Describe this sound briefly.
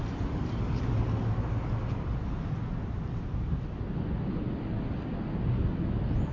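Street traffic noise.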